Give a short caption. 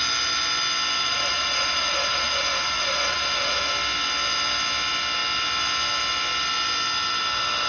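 Wood lathe running with a steady whine of several tones, as a chisel cuts the spinning walnut and green spindle blank.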